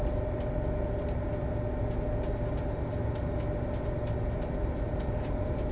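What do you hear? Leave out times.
A steady low hum with a faint held tone, and faint scattered ticks over it.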